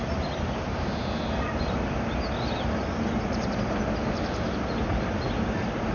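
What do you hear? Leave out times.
ÖBB Taurus electric locomotive hauling a passenger train on its slow approach: a steady low rumble and hum that grows slightly louder.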